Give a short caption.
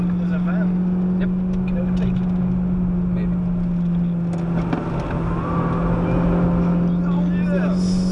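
Citroën DS3's 1.6-litre four-cylinder petrol engine heard from inside the cabin at track speed. The engine note drops in steps as the car slows for a corner.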